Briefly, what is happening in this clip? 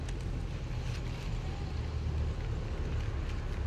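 Steady outdoor street ambience: an even low rumble with a hiss of background noise.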